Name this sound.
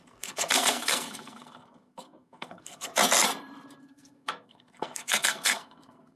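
impact driver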